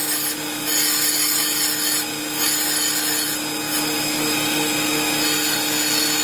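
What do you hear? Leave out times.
Belt sander running steadily while a steel cross peen hammer head is pressed against the moving abrasive belt, grinding the metal and throwing sparks.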